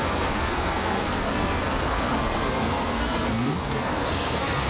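Steady, loud road traffic noise with a heavy low rumble. A vehicle engine note rises briefly about three seconds in.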